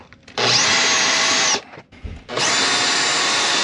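Cordless drill driving screws through a rubber mat into plywood: two runs, the first about a second long and the second nearly two, each spinning up quickly at the start before running steadily.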